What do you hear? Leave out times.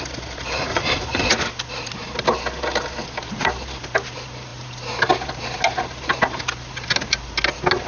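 Small screws being driven by hand with a screwdriver into the frame of a resin 3D printer vat, clamping on a new FEP sheet: irregular small clicks, taps and scrapes of metal tools and screws.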